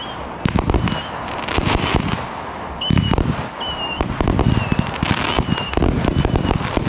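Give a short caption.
Fireworks firing in a continuous rapid barrage of bangs, pops and crackles as shells are launched from ground tubes and burst overhead.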